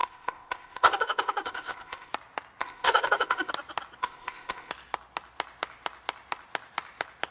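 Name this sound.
clapping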